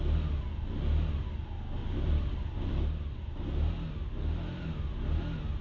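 Maxi-scooter engine running with the throttle blipped repeatedly, its pitch rising and falling. The exhaust is a little noisy.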